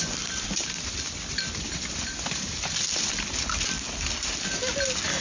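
A flock of sheep feeding among fallen carob pods: scattered light clicks and taps of hooves and pods on the dry, stony ground.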